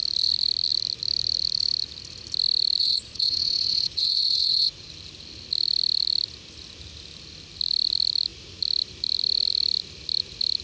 Soundscapes > Nature
cricket nemobius sylverstris
2 crickets "nemobius sylvestris" , close up. Recoded with stereo parabol, 1 meters from the crickets.